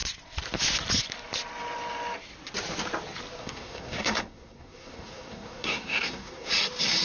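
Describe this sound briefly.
Multifunction inkjet printer printing: its mechanism runs in bursts with clicks and a short whine, mixed with loud rubbing and scraping as a cat brushes against the printer and the camera.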